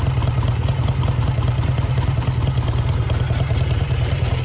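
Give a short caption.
1960 BSA A10 Super Rocket's 650 cc air-cooled parallel-twin engine running at a steady idle.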